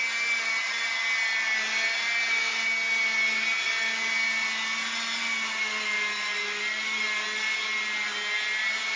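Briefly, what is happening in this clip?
Electric polisher with a foam pad buffing the paint of a car's front fender, its motor running with a steady whine.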